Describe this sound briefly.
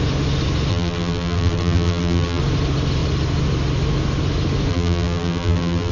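Helicopter running steadily: a constant low hum of rotor and engine with an even rushing noise over it, unchanging throughout.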